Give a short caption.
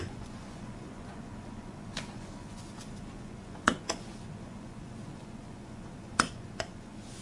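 Controls of a Jaeger-LeCoultre Chronoflite elapsed-time clock being worked: a handful of sharp mechanical clicks, several in close pairs.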